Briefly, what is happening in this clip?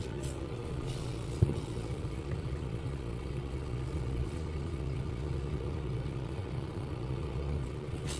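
Mercedes-Benz OM906 LA six-cylinder turbodiesel of a Citaro O530 city bus, heard from the engine compartment.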